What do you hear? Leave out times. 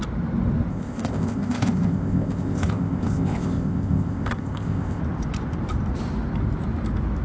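Small engine of a Hanil farm carrier running steadily, with a few scattered clicks and knocks.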